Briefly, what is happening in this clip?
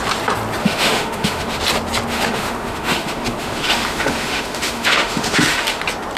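Potting and planting handling noise: a plastic bag crinkling and coarse granules pouring and rattling into plastic planter boxes, with gloved hands rustling through potting soil and plants.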